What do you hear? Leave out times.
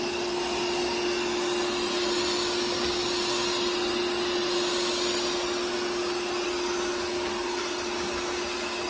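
Realme TechLife robot vacuum running across a hardwood floor: a steady whir from its suction fan and brushes, with one constant hum through it.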